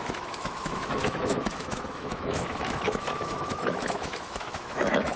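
Horses' hooves clopping, a dense run of short knocks, with a thin steady whistle that stops about three and a half seconds in.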